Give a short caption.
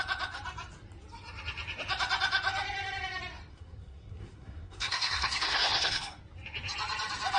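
A goat screaming.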